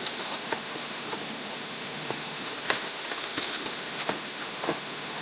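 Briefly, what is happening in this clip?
Cow moose and calf munching willow twigs, heard faintly as irregular soft clicks of chewing.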